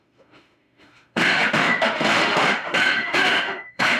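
Dumbbells being set down, clattering and knocking in a quick run of hard strikes that starts about one and a half seconds in, after a quiet start.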